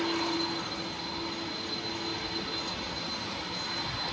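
Airbus A330-200's twin turbofan engines running at taxi power: a steady rushing noise with a high whine over a lower hum. The sound cuts out briefly near the end.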